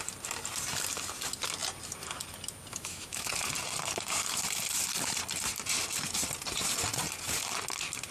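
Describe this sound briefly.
Aluminium foil being crumpled and crinkled by hand, an irregular crackling that comes and goes in flurries, with brief quieter stretches.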